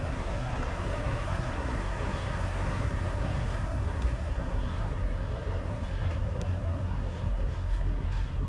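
Semi-truck's diesel engine running with a steady low rumble, with a few light clicks in the last few seconds.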